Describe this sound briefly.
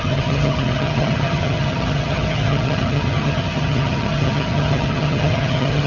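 A pot of beef and radish soup at a full boil on a gas burner: a steady, low rumble of bubbling and burner flame.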